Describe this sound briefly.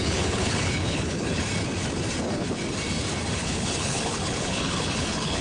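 Freight train cars rolling past close by: a loud, steady rumble and rattle of steel wheels on the rails.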